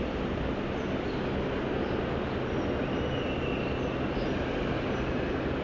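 Steady low mechanical rumble and hum, with a faint high whine briefly about two and a half seconds in.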